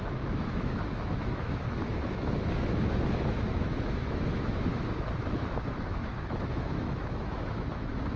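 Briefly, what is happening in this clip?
Wind buffeting the microphone of a camera mounted on the outside of a moving car, over the rumble of tyres rolling on a gravel road. The noise is steady.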